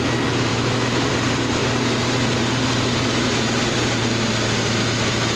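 Truck's diesel engine and exhaust silencer running under steady load, heard inside the cab while driving through a hill section: a steady low drone with road noise over it. The driver puts the extra noise on ghat stretches down to the silencer.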